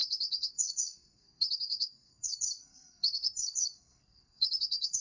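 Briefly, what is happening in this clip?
Male purple-throated sunbird singing.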